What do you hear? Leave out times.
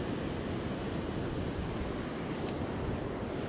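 Steady rush of whitewater pouring over a dam spillway and churning down the river.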